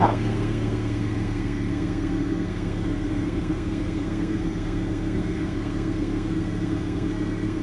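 Toyota Noah's engine running steadily at idle, an even low hum with no change in pitch.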